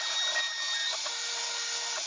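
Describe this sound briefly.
CNC milling machine's end mill cutting into a clear plastic block: a steady machine whine with several high tones over a hissing cutting noise.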